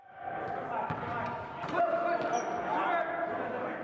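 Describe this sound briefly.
A basketball bouncing on a gym floor during play, with voices in the background, in a large echoing hall.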